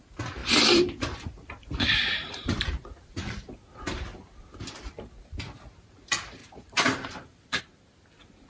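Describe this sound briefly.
Footsteps scuffing and crunching over rubble on a tunnel's concrete floor, in an uneven walking rhythm. A few louder knocks stand out.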